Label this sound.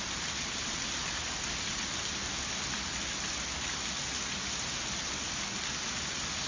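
waterfall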